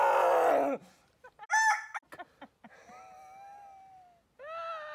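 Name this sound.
human voice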